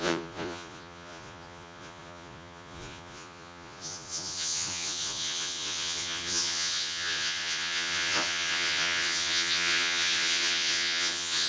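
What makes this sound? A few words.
frying oil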